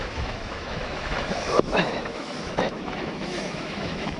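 Mountain bike descending a rough dirt trail at speed: wind buffeting the microphone over the rumble and rattle of tyres and bike, with two sharp knocks about two and three seconds in.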